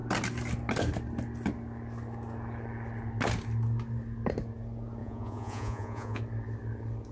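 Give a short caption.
A Hults Bruk axe chopping and splitting firewood on a chopping block: about eight sharp cracks and wooden knocks spread through.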